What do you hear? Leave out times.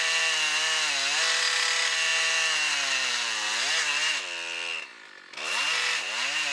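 Large Husqvarna chainsaw at full throttle cutting into a big poplar trunk, the engine pitch sagging and recovering over and over as the chain bites, with two short let-offs.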